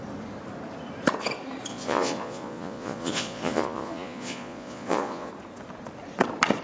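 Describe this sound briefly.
Tennis rally on a hard court.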